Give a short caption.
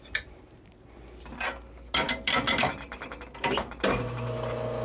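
Clinks and knocks of metal cups and tools being handled.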